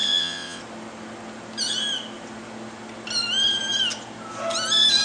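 A kitten meowing four times, high-pitched calls each under a second long, the last the longest.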